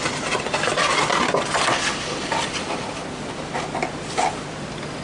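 Cardstock pieces being handled and shuffled by hand: a brief flurry of rustling and small taps in the first two seconds, then a few lighter taps.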